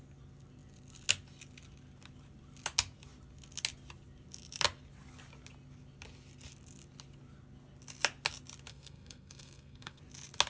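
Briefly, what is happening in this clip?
Plastic LCD bezel of an HP Chromebook 14a being pried off by hand: irregular clicks and snaps, coming in clusters, as its clips let go and the strong adhesive holding it pulls free.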